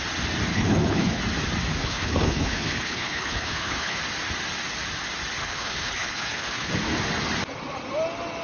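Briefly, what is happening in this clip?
Heavy storm noise.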